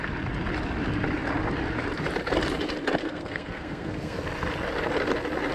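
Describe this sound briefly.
Decathlon Rockrider mountain bike ridden along rocky dirt singletrack: tyres rolling over dirt and stones, with frequent rattles and knocks over bumps and wind noise on the microphone.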